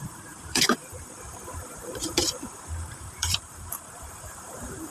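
Metal spoon and fork clicking against the plate and teeth while eating, a few sharp clicks with the loudest a quick pair about a second in, and faint mouth sounds between.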